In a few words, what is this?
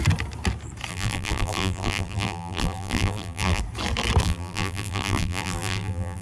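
slime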